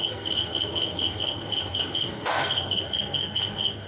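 Crickets chirping at night in short, evenly repeated pulses, with a brief soft swish about halfway through.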